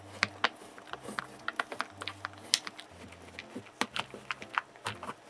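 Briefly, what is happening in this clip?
Knife chopping a bar of dark couverture chocolate on a cutting board, sped up to triple speed.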